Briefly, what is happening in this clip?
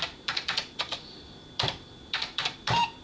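Typing on the Apple IIc's built-in keyboard: runs of sharp keystroke clicks with short pauses between them.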